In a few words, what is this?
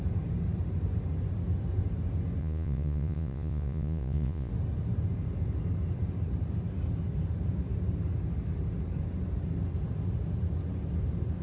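jet engine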